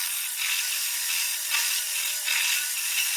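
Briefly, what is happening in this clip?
Metal lathe roughing out a recess in the face of a model engine crankcase: the turning tool cutting metal with a scratchy, chattering hiss that swells and eases in irregular patches as the chips break off.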